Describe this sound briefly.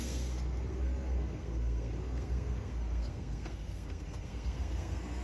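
Concrete mixer truck's diesel engine heard from inside the cab, a low steady rumble that builds as the truck pulls away and creeps forward.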